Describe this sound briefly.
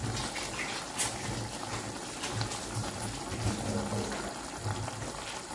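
Thick chicken curry simmering in a pot on the stove, bubbling softly with scattered small pops.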